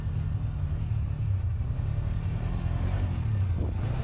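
An ATV (four-wheeler) engine running steadily with a low rumble, with some extra noise about three seconds in.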